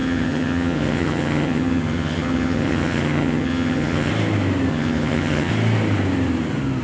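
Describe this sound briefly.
Toyota Hilux 3.0-litre four-cylinder turbo diesel idling, heard from inside the cab.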